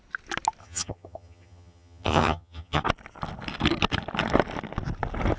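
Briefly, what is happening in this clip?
River current heard through an underwater camera's waterproof housing.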